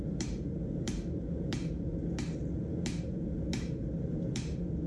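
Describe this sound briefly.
Hand hammer striking red-hot steel, a piece of lawn mower blade, on an anvil while forging a pickaroon head.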